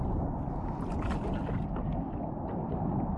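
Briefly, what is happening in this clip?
Wind buffeting the microphone and water against a kayak hull while a hooked fish pulls on a trolling rod set in the holder.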